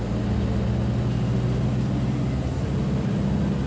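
Van engine and road noise heard from inside the cabin while cruising along a highway: a steady low hum under a rush of tyre and wind noise.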